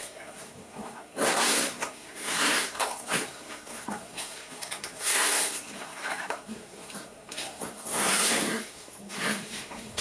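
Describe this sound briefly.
Cardboard packaging and small plastic parts being handled: irregular rustling, scraping and tapping in short bursts.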